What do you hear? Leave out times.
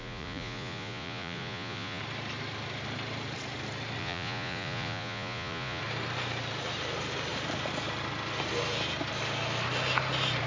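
2023 Chevy Colorado ZR2 pickup crawling along a rough dirt forest road: a steady low engine hum under tyre and gravel noise.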